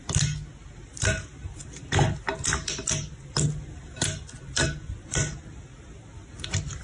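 Clear, glossy slime being poked and pressed with fingertips, giving sharp wet clicks and pops, irregularly spaced with a quick cluster near the end.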